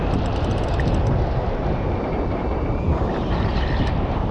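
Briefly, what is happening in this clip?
Wind buffeting the microphone: a loud, steady rushing rumble, with a thin high whistle that comes and goes a couple of times.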